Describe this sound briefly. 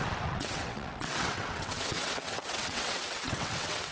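Fireworks display: a dense, unbroken barrage of pops and crackles.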